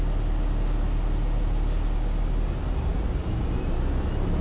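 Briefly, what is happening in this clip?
Inside a 2015 Gillig Advantage transit bus under way: a steady low drone from the engine and drivetrain.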